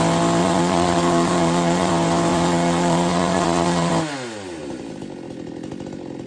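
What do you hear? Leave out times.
Aryantra 58cc two-stroke chainsaw engine running: it falls from high revs to a steady idle.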